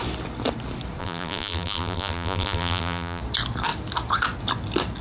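A person chewing a mouthful of food close to the microphone: scattered wet mouth clicks and small crunches at irregular intervals.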